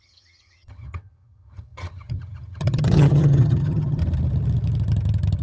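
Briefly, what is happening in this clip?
An engine starts suddenly after a few clicks and runs loudly, its pitch rising as it revs up and holding steady.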